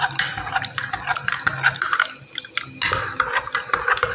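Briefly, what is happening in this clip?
Metal spoon stirring gelatin into hot water in a cut-glass tumbler, clinking irregularly against the glass.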